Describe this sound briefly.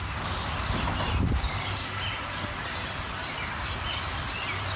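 Outdoor background sound.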